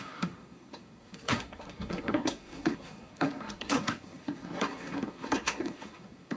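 Irregular sharp clicks and knocks of hard plastic as a black plastic tool carrying case is handled and worked at around its handle and fastening, about a dozen scattered taps and clicks.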